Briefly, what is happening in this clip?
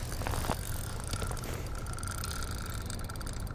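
Ice fishing reel ratcheting in quick runs of clicks as line is worked in and out while fighting a big lake trout at the hole, over a steady low rumble.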